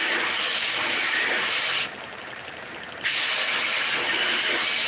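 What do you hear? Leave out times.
Homemade belt sander sanding small wooden pieces: a loud, steady hiss of abrasive on wood that drops sharply to a much quieter level in several short breaks.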